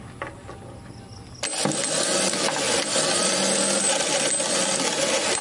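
Car starter motor energised from the ignition switch: a solenoid clunk about one and a half seconds in, then the motor spins steadily with no load, its pinion thrown out on the bench. A few light clicks come before it.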